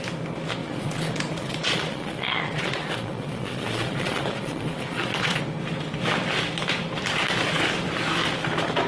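Thin foam wrapping crinkling and rustling as it is pulled off a portable speaker, with scattered crackles that come thicker in the second half.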